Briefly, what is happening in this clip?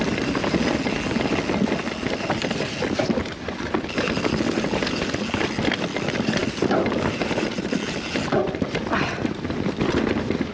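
Mountain bike descending a rough dirt trail: tyres rolling over the ground with constant rattle and clatter from the bike, and sharper knocks over bumps several times.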